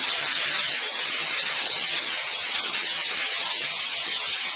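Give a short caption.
Firecrackers going off continuously, merged into a steady, dense crackle and hiss with no single bang standing out.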